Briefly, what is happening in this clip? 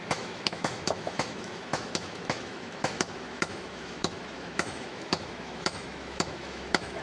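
Hand forging.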